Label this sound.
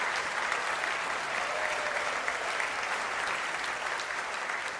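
applause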